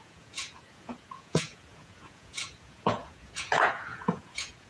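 Metal spoon scraping and pushing damp coconut-coir substrate across the bottom of a plastic tub, in short irregular strokes.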